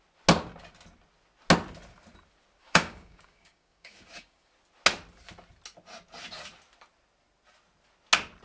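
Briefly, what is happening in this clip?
Hatchet chopping into a thick wooden slab held upright, hewing its face flat.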